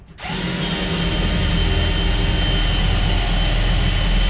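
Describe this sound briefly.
Cordless drill boring through the wooden bed-base panel, likely making holes for the lift brackets' through bolts.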